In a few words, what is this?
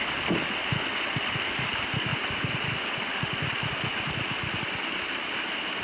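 rushing noise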